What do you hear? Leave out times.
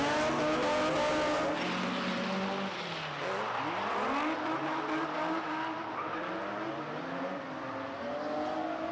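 Drift cars sliding in tandem, a Nissan 350Z, a BMW E30 and a Mazda RX-7, with their engines revving up and down over continuous tire squeal.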